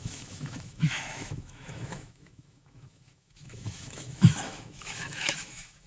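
A person breathing hard from exertion in a cramped, hot crawlspace: several loud, rough breaths about a second apart, each starting with a short low grunt, and a pause of about a second and a half in the middle.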